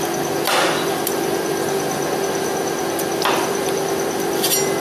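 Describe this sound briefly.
Metal spatula blades chopping fruit into cream base and striking a stainless-steel ice cream cold plate.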